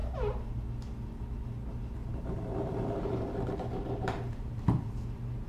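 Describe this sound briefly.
Paper being creased and smoothed by hand on a tabletop, with a few sharp taps, over a steady low hum.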